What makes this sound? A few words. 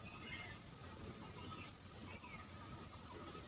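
insects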